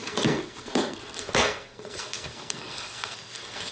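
Scissors slitting the packing tape on a cardboard box, three sharp strokes in the first second and a half. Then cardboard and bubble-wrapped parts rustle as the box is opened, with a burst of crinkling near the end.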